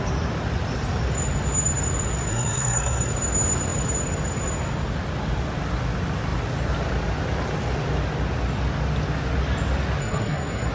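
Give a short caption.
Steady low background rumble.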